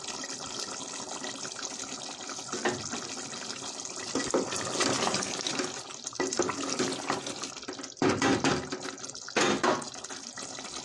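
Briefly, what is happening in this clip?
Kitchen liquid sound, a steady watery noise, with a few sharp clinks of metal cookware.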